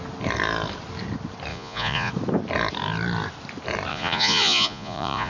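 A pig's calls: about six short grunts and squeals in a row, the loudest a high, wavering squeal near the end.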